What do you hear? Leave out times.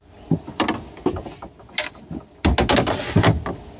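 Companionway hatch boards of a Siren 17 sailboat being slid down the new hatch slides. Scraping and a run of knocks as the two boards drop into place.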